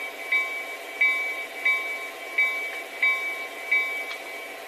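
The bell of a Lionel Legacy SD70ACE model diesel locomotive's sound system, played through its small built-in speaker. It rings about seven strikes at roughly one and a half a second, then stops shortly before the end, over the steady sound of the diesel engine idling.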